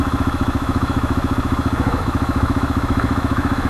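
Dirt bike engine idling steadily, a fast even pulsing.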